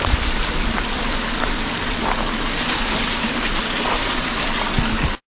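Creek water running steadily past a concrete crossing, a continuous rushing noise that cuts off abruptly near the end.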